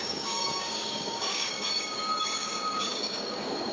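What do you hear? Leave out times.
Steel wheels of a slow-moving MTR engineering train squealing on a tight curve in the depot: several shrill high tones that shift and drop out briefly a few times, over the steady rumble of the train.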